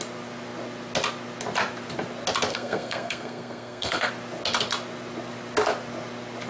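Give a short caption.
Typing on a computer keyboard: faint, irregular keystrokes in short runs with pauses between them, over a low steady hum.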